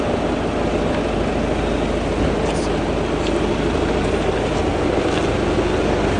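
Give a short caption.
A car engine idling with a steady low rumble, joined by a few faint, scattered clicks.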